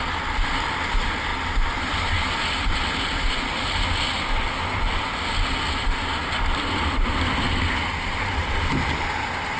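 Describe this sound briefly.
Water washing around a sit-on-top kayak in shallow surf.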